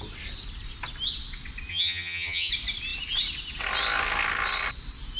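Songbirds calling: repeated short rising chirps, then quicker trills, with a few faint knocks and a burst of noise lasting about a second, about three and a half seconds in.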